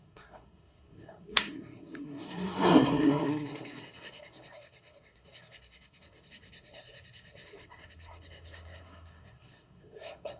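Felt-tip marker scribbling on squared paper, a faint steady scratching as a drawing is coloured in, starting about four and a half seconds in. Before it, a click and a short, louder breathy noise about two and a half seconds in.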